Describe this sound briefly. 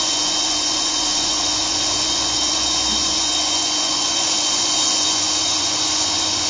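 Electric air pump running steadily.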